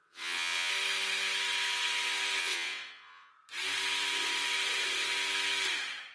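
A homemade cordless mixer grinder's 24 V DC motor spinning the blade in an empty stainless-steel jar. It runs twice, about two and a half seconds each time, starting abruptly and winding down after each stop.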